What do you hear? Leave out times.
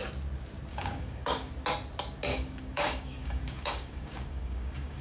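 Metal spoon stirring chicken pieces in a metal wok.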